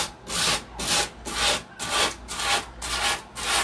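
A 120-grit sanding block rubbed in short, one-way strokes over the edge of a painted wooden tabletop, about two strokes a second, cutting the overhanging decoupage paper off cleanly at the edge.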